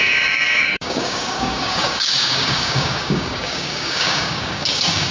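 Ice rink buzzer sounding as one steady tone and cutting off abruptly about a second in. About a second later comes a single sharp crack, the loudest sound, followed near the end by a couple of lighter sharp knocks over a noisy hall background.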